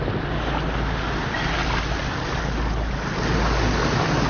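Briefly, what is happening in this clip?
Bow wave rushing and splashing along a sailboat's bow under way, with wind buffeting the microphone in a low, uneven rumble.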